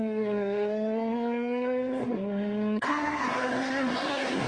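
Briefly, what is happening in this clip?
Rally cars on a tarmac special stage passing one after another, engines revving high and rising and falling in pitch as they change gear, brake and accelerate through the corners.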